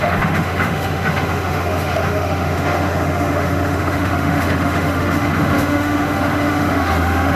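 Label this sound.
excavator engine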